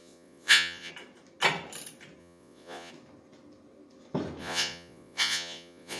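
Hand ratchet tightening the screws on a vintage Ski-Doo Rotax engine: separate metallic clicks and clanks of the ratchet and tool, about one a second, with short pauses between them.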